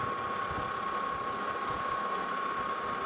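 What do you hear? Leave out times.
Lodge and Shipley metal lathe running under power.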